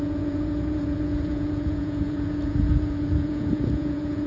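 A motor engine running steadily: a constant mid-pitched hum with a low rumble beneath it.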